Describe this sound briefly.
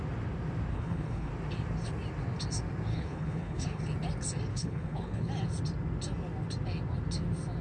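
Steady in-cabin road and engine rumble of a car cruising on a dual carriageway.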